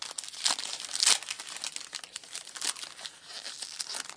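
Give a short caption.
Foil trading-card pack being torn open and crinkled in the hands.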